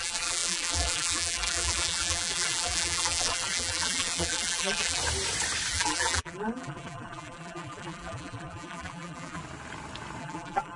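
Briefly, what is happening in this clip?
Kitchen tap running hard onto maesaengi seaweed being rinsed by hand in a mesh strainer in a steel sink.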